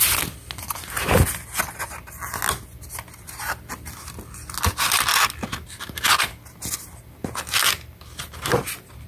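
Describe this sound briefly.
Stiff paper pages and pop-up card pieces of a pop-up book being handled and turned: irregular rustles and crinkles with several sharp snaps.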